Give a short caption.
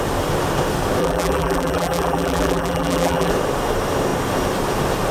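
Running noise inside a SEPTA Silverliner V electric multiple-unit railcar as it travels along the line: a steady, even rumble of wheels on the rails heard from the cab.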